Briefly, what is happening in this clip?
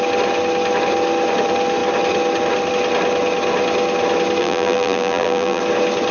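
Metal lathe running steadily under power while the tool takes a cut on a model steam engine's bearing block, its motor and gears giving a constant whine.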